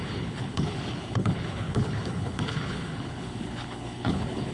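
Basketball bouncing on a hardwood court: a run of dribbles roughly half a second apart, then a pause and one more thud near the end.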